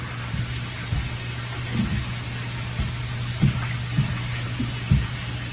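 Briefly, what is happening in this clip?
A steady low hum with scattered knocks and clicks.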